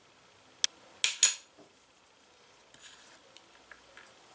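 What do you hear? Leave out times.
Small knife chopping carrot on a glass cutting board: irregular sharp clicks of the blade striking the glass, some in quick runs and a few louder taps.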